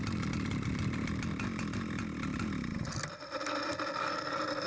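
Vintage Husqvarna 2100 CD two-stroke chainsaw idling with a fast, even ticking. About three seconds in, its note jumps to a higher, steadier whine as the throttle is opened.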